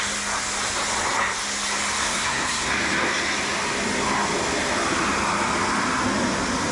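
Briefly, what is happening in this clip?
Craftsman pressure washer spraying a steady hissing jet of water over an engine bay, with the spray splashing off engine parts.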